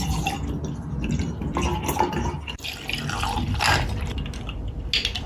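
Bottled oat-latte coffee drink pouring from a glass bottle into a glass measuring jug, then from the jug over ice cubes in a glass. There is a sharp clink about three and a half seconds in and another near the end.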